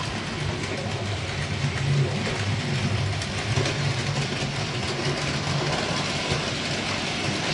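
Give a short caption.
N gauge model trains running round the track: a steady electric motor whirr with fine, rapid clicking of the small wheels over the rails and rail joints.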